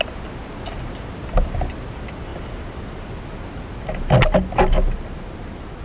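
Underwater noise picked up by an action camera in its waterproof housing: a steady rushing hiss, with a knock about one and a half seconds in and a cluster of louder knocks and bumps around four and a half to five seconds.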